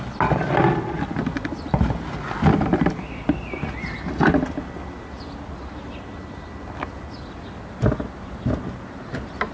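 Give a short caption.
Clinks, knocks and scrapes of a homemade metal tandoor rack, its chain and metal baking pans as the baked pans are lifted out of the tandoor, with cloth rustling.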